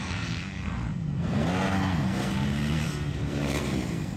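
Motocross dirt bike engine revving on the track, climbing in pitch about one and a half seconds in, then dropping back and running lower.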